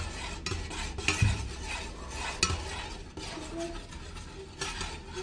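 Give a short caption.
Steel spoon stirring water in a stainless steel pot, scraping and clinking against the bottom and sides over and over as sugar is dissolved.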